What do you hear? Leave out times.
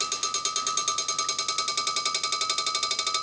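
Steel ball bearing bouncing on the face of a Kohlswa cast-steel anvil.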